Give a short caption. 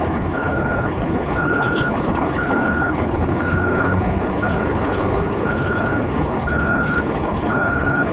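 Heavy diesel engines of a wheel loader and semi dump trucks running.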